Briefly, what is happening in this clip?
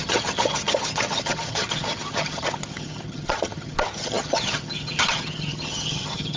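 A knife slicing and scraping through stingray skin and flesh in repeated rasping strokes, with dry palm fronds crackling under the fish.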